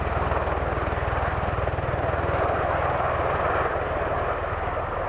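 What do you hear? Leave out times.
MV-22 Osprey tiltrotor running.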